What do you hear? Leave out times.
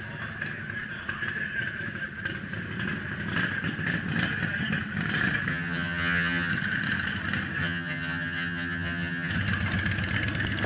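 Motorcycle engines running in a crowd of bikes, idling and riding slowly past, with a steady high hum over them.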